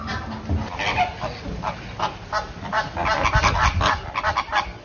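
Waterfowl calling: short calls repeated many times, coming quickest from about two seconds in to near the end.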